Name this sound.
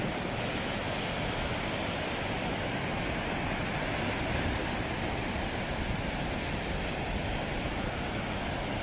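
ocean waves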